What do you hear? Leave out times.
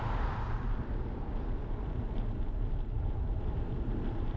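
Wind rushing over a GoPro's microphone on a moving bicycle, a steady low rumble.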